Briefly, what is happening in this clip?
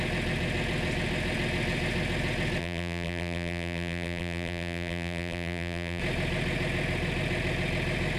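Farm tractor engines running steadily at constant speed.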